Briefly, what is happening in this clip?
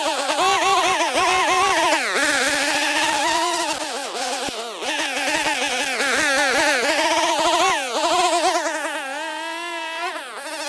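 Stihl FS130 string trimmer running, its engine pitch rising and falling as the throttle is worked and the line cuts.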